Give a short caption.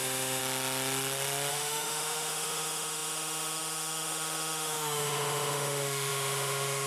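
Portable fire-sport pump's petrol engine revving up from idle to drive water through the hoses.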